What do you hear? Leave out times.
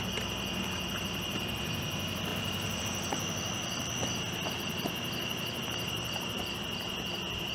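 Night-time chorus of crickets.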